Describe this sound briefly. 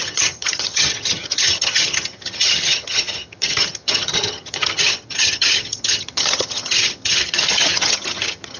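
Clear plastic parts bags crinkling as they are handled to unpack a plastic model kit's parts.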